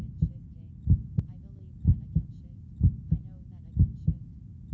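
Recorded heartbeat, a slow steady lub-dub: paired low thumps about once a second over a faint low rumble.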